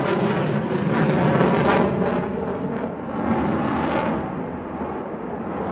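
Sukhoi Su-35 fighter's twin jet engines running in afterburner during a display pass: a loud rushing jet noise with crackle, easing off after about four and a half seconds as the aircraft draws away.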